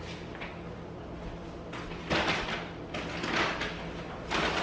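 A package being handled and opened at a kitchen counter: several short, sharp rustles and clunks, the loudest about two and a half and three and a half seconds in, over a steady low hum.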